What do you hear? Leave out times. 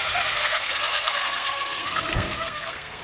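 Radio-controlled racing hydroplane boats running at speed: a high-pitched buzzing whine with a hiss of spray.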